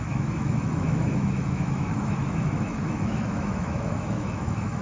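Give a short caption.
A motorbike engine passing on a nearby road.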